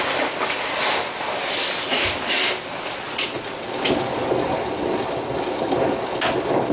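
Hotpoint Ultima WT960 front-loading washing machine tumbling a small load through heavy suds: water and foam sloshing irregularly as the drum turns, with several louder swishes. The suds come from a deliberate overdose of detergent.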